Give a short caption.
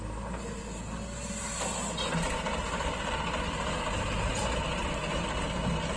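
Massey Ferguson 7250 Power Plus tractor's diesel engine pulling a fully loaded sand trolley.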